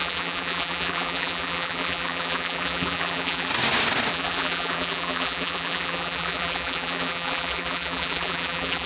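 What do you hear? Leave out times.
Heavy rain falling steadily: an even, dense hiss of rain on surfaces.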